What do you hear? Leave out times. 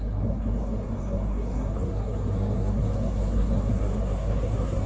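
A Class 43 HST diesel power car approaching and passing.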